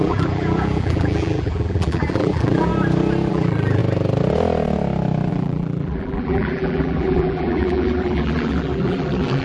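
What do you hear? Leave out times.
A Suzuki Moto 450 supermono racing motorcycle's single-cylinder engine running loud. It is revved up and back down a few times.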